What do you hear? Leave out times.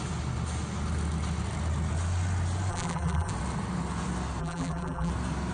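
Monster truck's supercharged V8 engine running loud under throttle as the truck drives across the arena dirt.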